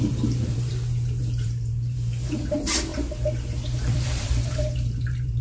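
Tail end of a Crane wall-hung toilet's flush: the rush of water fades out at the start, leaving a faint trickle in the bowl over a steady low hum. A single sharp click about two and a half seconds in.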